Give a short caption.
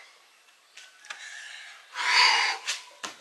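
A person breathing hard while doing burpees, with loud gasping breaths and sharp exhalations, and several short knocks from the body moving and landing.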